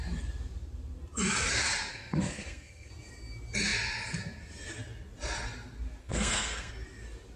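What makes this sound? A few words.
breathing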